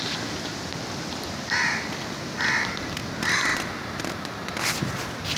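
A crow cawing three times, about a second apart.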